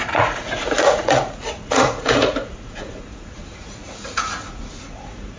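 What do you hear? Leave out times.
Metal loaf tin clinking and knocking a few times against a ceramic plate as it is lifted off a turned-out block of wheat halwa.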